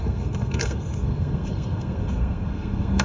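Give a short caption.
Three sharp plastic clicks as the intake tube is lifted away and a perforated plastic turbo-inlet silencer insert is pulled from the turbo inlet, over a steady low hum.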